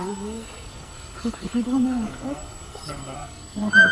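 Indistinct talking in a few short, quiet phrases.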